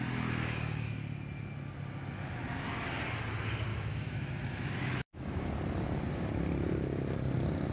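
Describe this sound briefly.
Road traffic passing close by: motorcycles, cars and buses going past with steady engine and tyre noise, swelling as vehicles pass.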